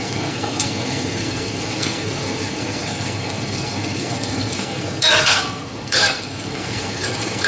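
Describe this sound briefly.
Vegetables sizzling as they stir-fry in a steel wok.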